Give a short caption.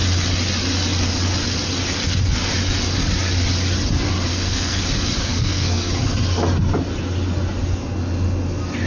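Tanigue (Spanish mackerel) steaks sizzling steadily as they fry in oil in a nonstick pan.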